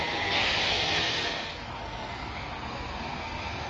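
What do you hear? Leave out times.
San Diego Trolley cars running on rail.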